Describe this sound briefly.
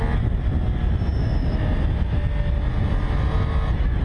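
Triumph Street Triple R's 675 cc inline-three engine under way, its pitch climbing repeatedly as it accelerates out of bends and falling away when the throttle is eased, with heavy wind rush on the bike-mounted microphone.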